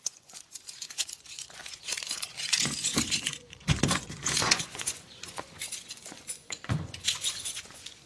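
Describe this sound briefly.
A bunch of keys jangling in a hand in quick, irregular clinks as someone walks, with a few heavier footfalls among them.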